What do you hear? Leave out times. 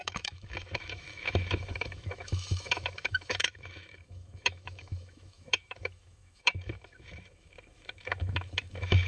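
Footsteps crunching and snapping through dry leaf litter and brush, with irregular sharp cracks and clicks and low knocks of handling on a gun-mounted camera.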